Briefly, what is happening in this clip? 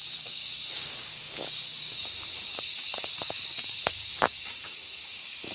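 A steady high hiss.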